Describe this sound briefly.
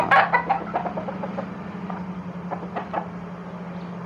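Game-fowl roosters in a yard.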